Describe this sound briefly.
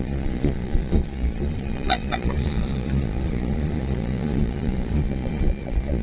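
A car's engine and tyre noise heard from inside the moving car: a steady low rumble with a few light clicks and rattles.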